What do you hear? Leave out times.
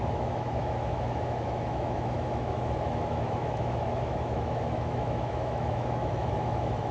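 Steady rush of water pouring over a dam spillway and running through the river below it, with a low hum and a thin high tone held steady underneath.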